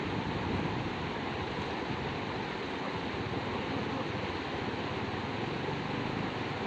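Shallow rocky river rushing over stones: a steady, even rush of water.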